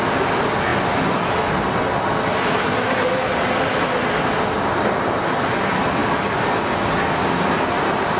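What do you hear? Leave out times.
Large flatbed UV printer running while it prints: a steady, even machine noise with the print carriage and its UV curing lamp moving over the bed, and a faint short tone now and then.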